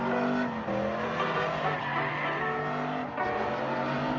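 Pickup truck doing burnout donuts: the engine is held at high revs while the rear tyres spin, squealing and skidding on the pavement, with the pitch drifting slightly up and down.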